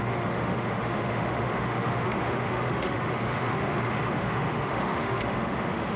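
Steady road and engine noise of a moving car heard from inside its cabin. Near the end, a steady tone sounds for a second and a half, and there are a couple of faint clicks midway.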